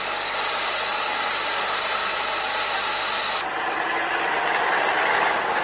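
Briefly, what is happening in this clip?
Steam tank locomotive standing with steam blowing off in a steady hiss.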